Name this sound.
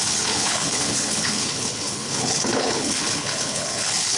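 frying food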